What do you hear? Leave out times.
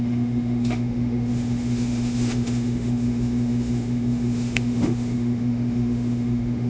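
A steady low electrical hum throughout, with about six short, faint beeps from a checkout barcode scanner as items are rung up, and scattered light clicks and rustles.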